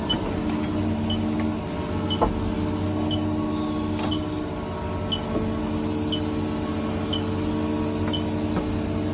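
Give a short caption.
Excavator diesel engine running steadily, heard from inside the cab.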